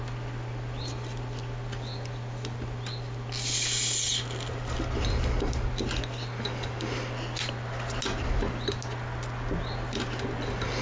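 Plastic toothbrush handle clicking and scraping against a beer bottle's crown cap as it is levered at to pry the cap off, with scattered sharp clicks and a short rustle about three seconds in, over a steady low hum.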